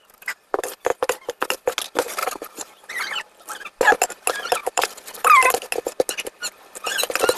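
Spoon clicking and scraping against a steel bowl while flour is mixed into a batter: a run of quick, uneven clicks with a few short squeaks, getting busier and louder in the last two seconds.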